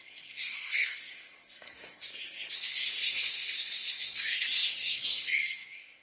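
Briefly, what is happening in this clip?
A group of caged zebra finches chirping and calling together in busy bursts, with short lulls between them.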